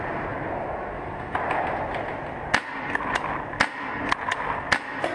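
Paintball markers firing: sharp single pops, scattered from about halfway through, then coming faster near the end, over a steady background noise.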